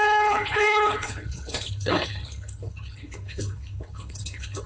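A steady held tone with overtones sounds for about the first second and then stops. After it comes the wooden spoon knocking and scraping against the sides of an aluminium pot in irregular clacks, as thick dal is stirred and mashed.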